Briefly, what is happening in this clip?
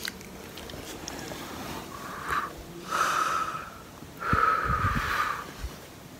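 A dog's noisy breathing.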